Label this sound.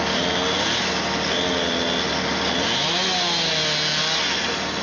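excavator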